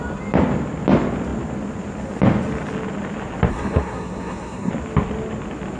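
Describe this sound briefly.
Fireworks going off: about a dozen sharp bangs at uneven intervals, several in quick pairs or clusters, each trailing off in a brief echo.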